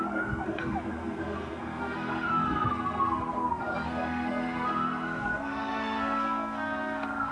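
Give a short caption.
A siren wailing.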